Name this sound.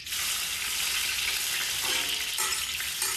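stir-frying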